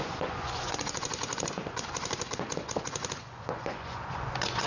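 Paintball markers firing rapid strings of shots, about a dozen a second, in several bursts with a short lull past the middle.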